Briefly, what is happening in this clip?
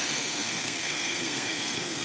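Handheld angle grinder with an abrasive disc grinding the square end of a repaired steel shaft clamped in a bench vise.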